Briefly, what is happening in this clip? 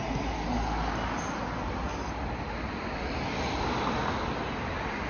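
Road traffic: a steady rushing of passing cars with a low hum, swelling gently a couple of times as vehicles go by.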